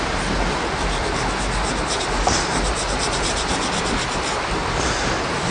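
A foam pad rubbed along orchid leaves, a run of quick, even wiping strokes through the middle with a single click about two and a half seconds in.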